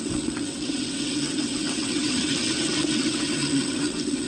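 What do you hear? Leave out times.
Walk-behind concrete floor grinder running steadily with metal diamond tooling grinding a concrete slab. It makes an even motor hum and grinding hiss with a faint high whine.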